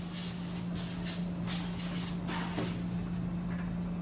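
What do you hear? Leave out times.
Automatic jigger bowl-forming machine running with a steady low hum.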